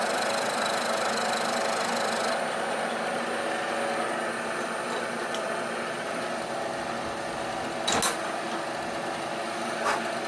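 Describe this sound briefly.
Bridgeport milling machine running.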